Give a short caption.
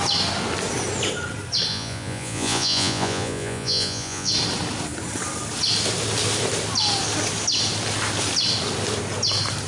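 Forest ambience.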